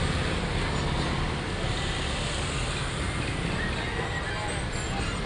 Sec., Yuanji Rd., Ershui Township - in the traditional market area
Walking in the traditional market area, lunar New Year, Traffic sound, Bird sounds
Binaural recordings, Sony PCM D100+ Soundman OKM II